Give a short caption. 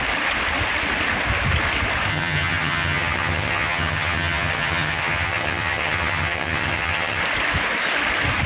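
Shallow, clear stream running steadily over gravel and stones, an even rush of flowing water.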